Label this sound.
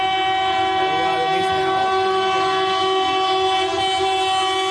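train horn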